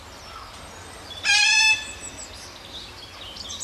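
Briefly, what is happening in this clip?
Asian small-clawed otter calling.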